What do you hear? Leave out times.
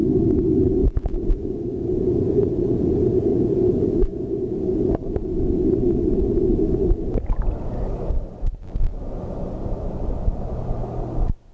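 Muffled, steady low rumble of pool water picked up by a camera's microphone inside its waterproof housing underwater, with scattered knocks from the housing being handled.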